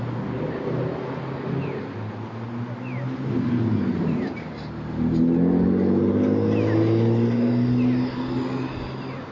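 City street traffic: motor vehicle engines running close by, with one vehicle accelerating loudly for about three seconds from around the middle.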